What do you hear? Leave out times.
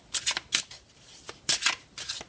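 A deck of Sibilla cards shuffled by hand, in several short bursts of crisp card clicks with pauses between them.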